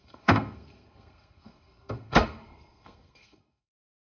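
Wooden cupboard door slammed shut: a sharp bang about half a second in, then a light knock and a second bang of about the same loudness near the middle.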